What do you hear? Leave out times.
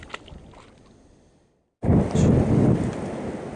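Wind buffeting the microphone in loud, gusty rumbles.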